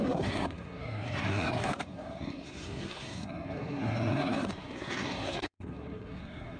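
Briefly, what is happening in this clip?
Demolition of a brick wall: hammer blows on brick and concrete, with bricks breaking away and rubble falling, in a run of sharp knocks.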